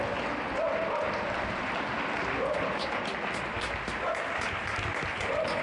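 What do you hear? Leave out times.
Many neighbours clapping from the surrounding balconies and windows: a steady, spread-out applause of countless hand claps, with voices calling out here and there.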